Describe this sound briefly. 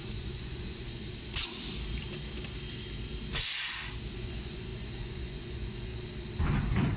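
Bottle blow molding machine running.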